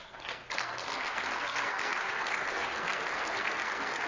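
Audience applauding: a few scattered claps, then full steady applause from about half a second in.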